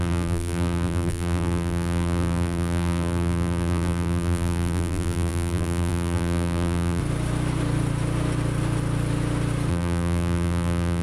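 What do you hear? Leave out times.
Troy-Bilt Storm Tracker 2690 XP two-stage snow thrower's engine running steadily with an even, quiet purr.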